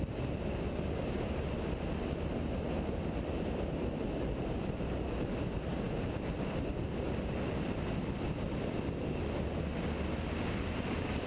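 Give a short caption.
BMW F650GS motorcycle ridden at steady road speed: the engine's running mixed with wind rushing over the onboard microphone, a loud, even, unbroken noise.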